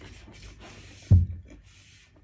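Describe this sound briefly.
Chewing and biting on chicken feet and rice noodles, with many small wet clicks and smacks of the mouth.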